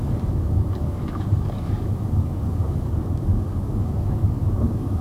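A car driving along a road: a steady low rumble of tyres and engine, heard from the dash cam inside the car.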